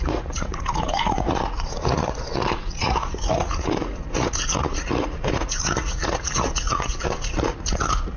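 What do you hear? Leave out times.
Hard clear ice cubes bitten and chewed, a dense run of sharp cracks and crunches in quick succession.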